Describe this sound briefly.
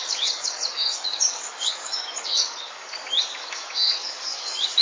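A dense chorus of songbirds chirping and trilling, many calls overlapping without a break, over a faint even hiss.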